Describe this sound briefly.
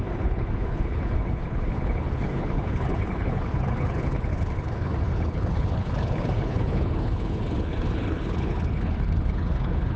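Brush Type 2 (Class 31) diesel-electric locomotive working, its English Electric 12SVT engine giving a steady, heavy low sound throughout.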